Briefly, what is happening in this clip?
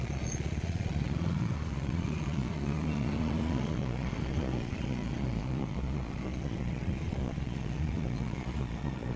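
Wind buffeting the microphone over a motorcycle engine running on a moving ride through traffic.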